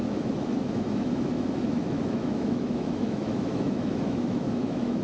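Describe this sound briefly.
Piper Turbo Arrow's turbocharged six-cylinder engine and propeller running steadily in flight, heard inside the cabin as an even drone with a low hum.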